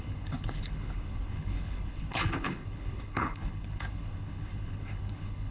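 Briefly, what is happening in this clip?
A few faint, sharp clicks and taps from a cracked phone and a small pry tool being handled against a work surface.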